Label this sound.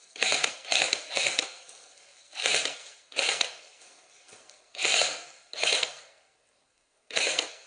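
airsoft rifle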